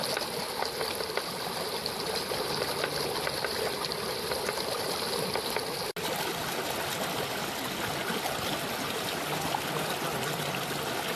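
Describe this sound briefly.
Shallow rocky stream running steadily over stones, with a cleaver chopping on a wooden cutting board in quick, irregular taps.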